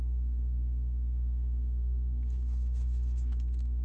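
A steady low-pitched hum, loud and unchanging, with a few faint clicks in the second half.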